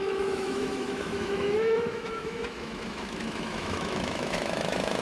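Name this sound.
steam locomotive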